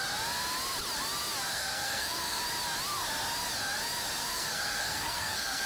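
Tiny-whoop FPV drone's small motors and propellers whining loudly, the pitch rising and falling continually as the throttle changes.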